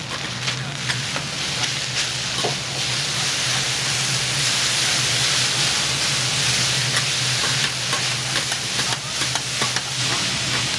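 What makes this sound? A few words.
griddle sizzle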